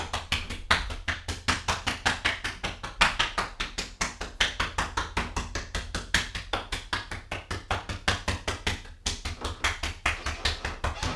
Sound effects > Human sounds and actions
Applause walking around room 4
Applaud, Applause, AV2, clapping, Rode, solo, XY